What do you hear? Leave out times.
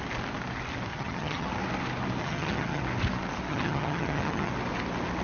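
Heavy rain pouring down steadily, with scattered sharp drop hits close to the microphone.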